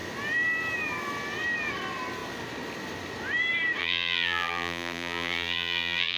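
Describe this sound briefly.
Domestic cats in a standoff yowling at each other with threat calls before a fight.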